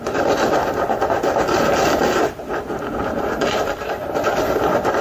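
Boar-bristle shaving brush scrubbing lather over a stubbly neck and cheek: a close, wet scratchy rustle with a short break about two seconds in, stopping just before the end.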